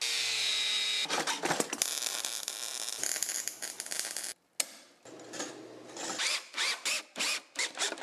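Power drill running in bursts, with a short break partway through. After that comes a fast run of clicks and knocks from metal parts being handled.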